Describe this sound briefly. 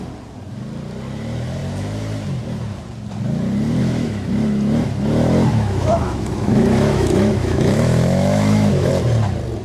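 Quad bike (ATV) engines revving up and down as the machines ride a rough dirt track, the pitch rising and falling over and over.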